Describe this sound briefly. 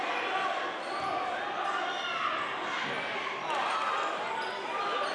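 Live gym sound of a basketball game.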